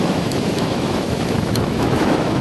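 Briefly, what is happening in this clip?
Wind rushing over the microphone with the rolling rumble of urethane longboard wheels on tarmac, steady throughout.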